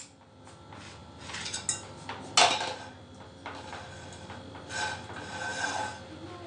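A spoon scraping and rubbing around a plastic bowl as pancake batter is stirred by hand, with scattered light taps and a sharper knock about two and a half seconds in.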